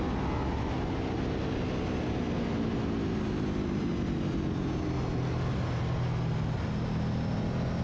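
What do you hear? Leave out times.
Sport motorcycle engine running hard, its revs climbing and dropping several times, under a constant rush of wind on the microphone.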